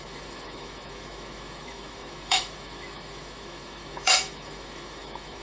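Metal kitchen tongs clicking twice, about two seconds apart, as kebabs are picked up and set down on pitas.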